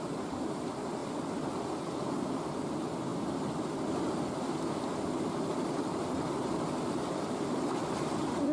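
Rushing river water flowing over rapids: a steady, even rush. Near the end a man's short, loud vocal sound rises in pitch and holds.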